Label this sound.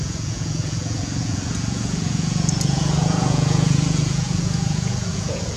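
vehicle engine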